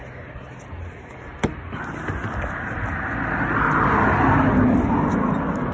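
A car passing on the road, its tyre noise swelling to a peak about three and a half to four and a half seconds in and then fading. A single sharp click comes just under one and a half seconds in.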